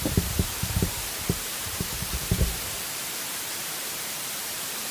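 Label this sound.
microphone noise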